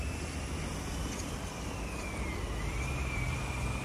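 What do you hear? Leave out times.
Street traffic: cars and vans driving past on a snow-covered road with a steady low engine rumble.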